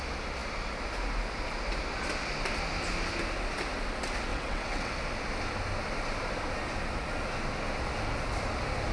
Siping Road Station, Shanghai - walking in the station
walking in the station, Siping Road station, To exit from the station platform to the upper, Binaural recording, Zoom H6+ Soundman OKM II
Yangpu, Shanghai, China, 23 November 2013